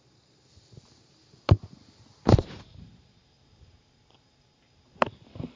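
A few sharp knocks and clacks: one about one and a half seconds in, a louder, longer one just after, and a quick pair near the end.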